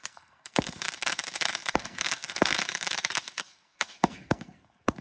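Sky shot aerial fireworks firing from ground tubes. A dense run of bangs and crackle starts about half a second in and lasts until about four seconds, followed by a few scattered single bangs.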